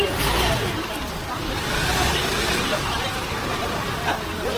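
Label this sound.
vehicle horn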